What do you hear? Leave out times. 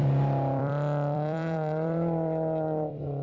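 Turbocharged flat-four engines of Subaru Impreza WRX STI rally cars revving hard on a snow track, the pitch climbing and dropping with gear changes and throttle lifts over several passes.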